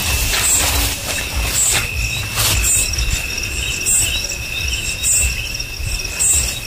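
Night insects calling: a steady high trill, with a separate higher chirp repeating about once a second. A few soft rustles sound under it.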